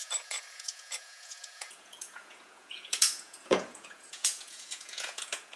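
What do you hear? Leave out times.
Hot water poured in a thin stream from a kettle into a paper drip-bag coffee filter set over a glass, splashing and dripping, with light knocks of glassware and dishes on the counter.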